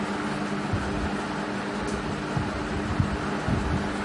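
Steady background hum and hiss, with a few faint clicks of a metal spoon against a ceramic plate as dry flour and seasonings are stirred.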